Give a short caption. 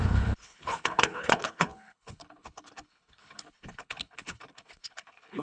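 Red 4x4 ATV engine idling steadily, with the metal height adjuster of a homemade snowplow blade being worked by hand.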